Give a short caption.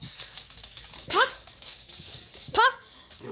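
Small puppy barking in a string of short high yaps.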